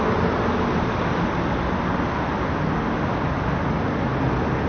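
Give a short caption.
Steady city road traffic.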